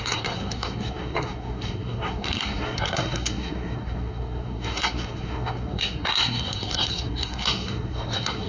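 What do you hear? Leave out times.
Tegaderm transparent film dressing being slowly peeled off by nitrile-gloved fingers: scattered small crackles and clicks of the adhesive film and plastic, over a steady low hum.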